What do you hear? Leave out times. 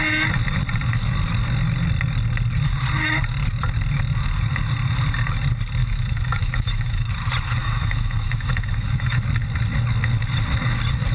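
A steady low rumble.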